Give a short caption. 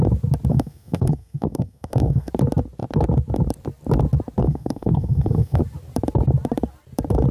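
Loud, uneven low rumbling with many crackles throughout: noise on the phone's microphone, buffeting rather than any sound from the show ring.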